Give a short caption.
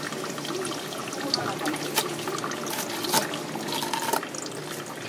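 Water running from a tap, with a few sharp knocks and clatters over the top.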